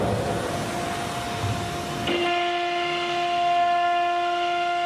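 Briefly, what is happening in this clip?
CNC wood router's spindle motor running at speed with a steady high whine.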